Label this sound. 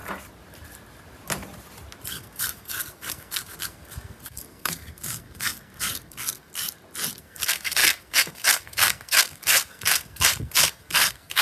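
fish scaler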